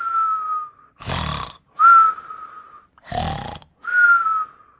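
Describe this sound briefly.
A person snoring in a steady rhythm.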